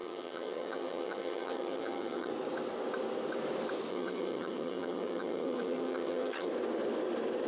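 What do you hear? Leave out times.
Road and engine noise inside a moving car's cabin, growing louder as the car picks up speed.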